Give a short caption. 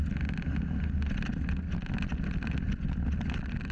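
Steady wind buffeting on the microphone of a mountain bike descending a rough dirt trail, mixed with the rumble and small rattles and clicks of the knobby tyres and bike over the ground.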